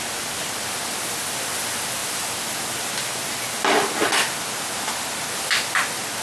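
Two pairs of short clicks from the front-panel buttons of a Pioneer Elite receiver being pressed to step through its setup menu, the first pair about three and a half seconds in, the second about five and a half seconds in, over a steady background hiss.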